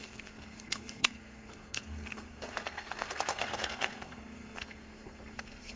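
Close-miked eating sounds: scattered soft chewing and mouth clicks, with a denser crackly rustle about two and a half seconds in from the burger's foil-paper wrapper. A low steady hum runs underneath.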